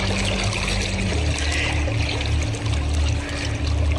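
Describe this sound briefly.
Small boat moving on a lake under an electric boat motor.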